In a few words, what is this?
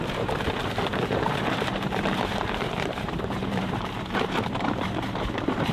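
sawdust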